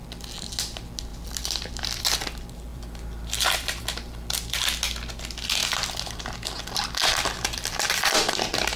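Wrapper of a 1992-93 Topps basketball card pack being crinkled and torn open by hand, in irregular crackles that are loudest about seven and eight seconds in.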